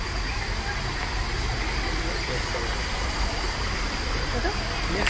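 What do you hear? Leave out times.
Outdoor park ambience: a steady low rumble and hiss.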